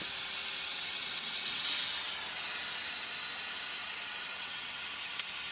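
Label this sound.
cutting torch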